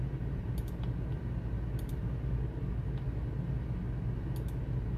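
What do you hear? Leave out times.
A steady low hum with faint computer mouse clicks scattered irregularly over it, now and then two or three in quick succession.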